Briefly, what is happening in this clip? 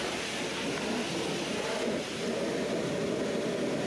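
Pressure washer lance spraying a high-pressure jet of water onto a tractor's bodywork and tyres: a steady, loud hiss and splatter that shifts as the jet moves over the panels.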